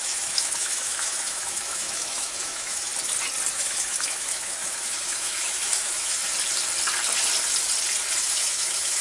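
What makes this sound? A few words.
deep frying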